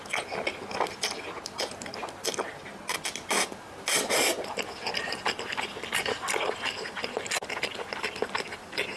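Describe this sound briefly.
Close-miked eating sounds: wet chewing and smacking of thick noodles in soy bean paste sauce, with many small mouth clicks.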